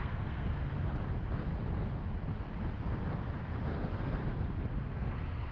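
Steady road and wind noise of a car driving at freeway speed in traffic: a deep rumble under an even hiss, unchanging throughout.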